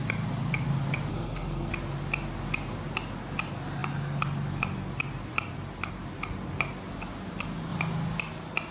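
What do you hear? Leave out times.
Steady, evenly spaced ticking.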